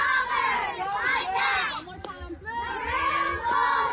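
A squad of young girl cheerleaders chanting a cheer in unison, in short rhythmic shouted phrases with brief breaks between them.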